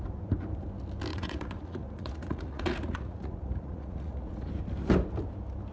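A plastic shipping pouch being torn open by hand: bursts of ripping and crinkling, three times, the loudest a sharp rip about four and a half seconds in, over a steady low hum.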